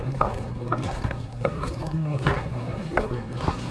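Large kitchen knife slicing through sundae (Korean blood sausage) on a wooden cutting board, the blade knocking on the board in irregular sharp strokes about two or three times a second.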